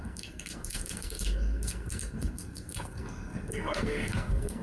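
Irregular sharp clicks and taps, with a faint muffled voice briefly about three and a half to four and a half seconds in.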